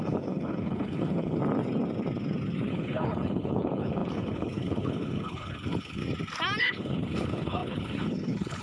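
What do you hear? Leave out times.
Steady, loud noise aboard an outrigger fishing boat at sea.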